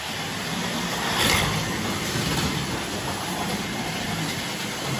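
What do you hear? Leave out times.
Carrera slot cars' small electric motors whirring steadily as they run around the plastic track.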